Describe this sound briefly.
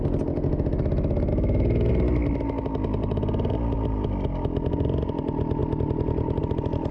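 A few knocks.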